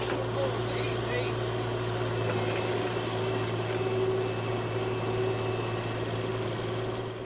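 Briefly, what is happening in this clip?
Diesel engine of a Kubota mini excavator running steadily under load while its bucket digs and dumps dirt in a trench.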